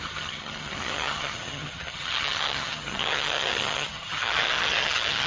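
Fischer skis scraping and hissing over wet, slushy snow in turns, with three louder swishes in the second half, the last the longest. Wind rumbles on the microphone throughout.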